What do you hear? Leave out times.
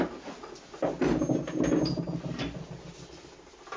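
Metal parts knocking and scraping as a liner-puller bung and bridge piece are handled and fitted on top of a cylinder liner in an alloy engine block.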